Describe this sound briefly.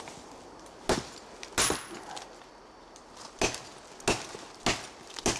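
A ParangXL machete chopping into a green sapling trunk about 12 cm thick.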